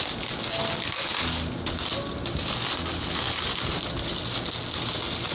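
Clear plastic cling wrap crinkling and crackling in irregular bursts as hands pull it tight and fold it around a sandwich.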